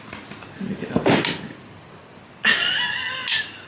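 A sharp click about a second in, then a brief high-pitched vocal "ooh" of admiration near the end, closing on a second click.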